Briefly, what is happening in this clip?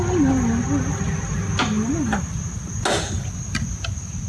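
Automated key-duplicating kiosk running loudly, a grinding whir with shifting squeals as it cuts a key.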